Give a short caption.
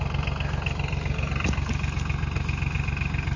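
Utility vehicle's engine idling steadily, a constant low hum, with a couple of faint light knocks over it.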